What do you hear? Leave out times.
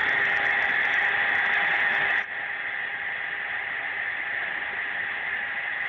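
Electric hair dryer running steadily: a loud whooshing hiss over a steady motor whine.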